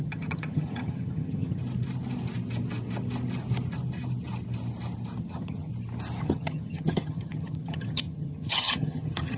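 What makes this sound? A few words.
ratchet wrench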